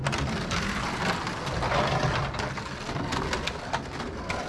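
Brick-built toy race cars rolling down a gravity race track, a dense clattering and rattling with many sharp clicks that starts about a quarter second in and fades near the end.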